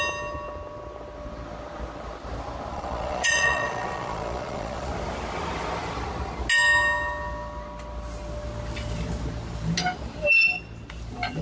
Sound effects > Other mechanisms, engines, machines
BELLLrg-Samsung Galaxy Smartphone, CU Cool Spring Baptist Church, Ringing, Pulley Squeaks Nicholas Judy TDC
A cool spring baptist church bell strikes and pulley squeaks. Distorted and muffled wind noises ahead.
baptist, bell, church, Phone-recording, pulley, ring, squeak